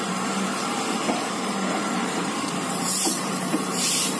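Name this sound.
sprayer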